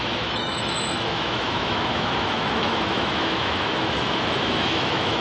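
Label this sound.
traffic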